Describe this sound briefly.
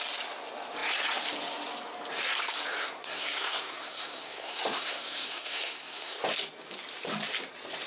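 Bare hands kneading and squeezing a wet seitan dough of wheat gluten, water and oil in a stainless-steel bowl: an irregular run of squishing, with now and then a short sharp click.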